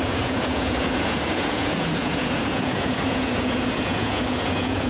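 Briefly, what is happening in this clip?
Freight train of auto-rack cars rolling past, a steady rumble of wheels on rail with a constant low hum.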